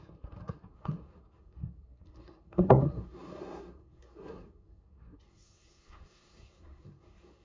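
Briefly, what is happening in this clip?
Hands working a sheet of watercolour paper over a wooden panel: irregular paper rustling and rubbing, with a few sharper knocks of the panel against the tabletop.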